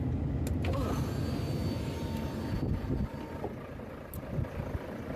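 Snowplough truck's engine running, heard from inside the cab as a steady low rumble. A faint thin whine lasts a couple of seconds, and a few knocks come about halfway through.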